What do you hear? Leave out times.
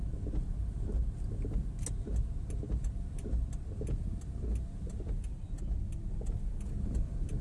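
Steady low rumble of a car's road and engine noise heard inside the cabin while driving in heavy rain, with raindrops ticking on the windscreen and roof. A few sharper clicks stand out.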